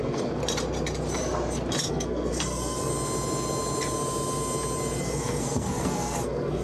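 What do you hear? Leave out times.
Steady drone of a fishing vessel's diesel engines and deck machinery.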